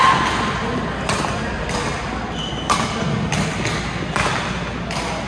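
Badminton rally: rackets striking the shuttlecock with sharp cracks about every one and a half seconds, three times, with short shoe squeaks on the court floor between the hits.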